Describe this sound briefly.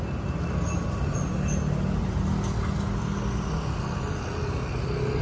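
Steady low rumble of road traffic and vehicle engines in a busy street area.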